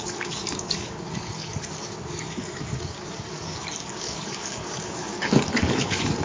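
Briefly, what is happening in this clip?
Tap water running into a plastic basin of cut corn cobs and coconut pieces, splashing as a hand stirs and rinses them.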